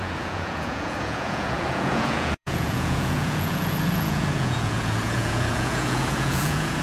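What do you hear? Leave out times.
Sports car engines in street traffic, rising and falling in pitch as the cars accelerate and drive past.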